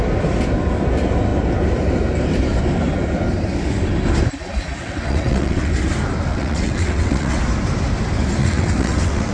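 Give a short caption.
A freight train passing close by. Its locomotive horn sounds a long blast of several notes at once.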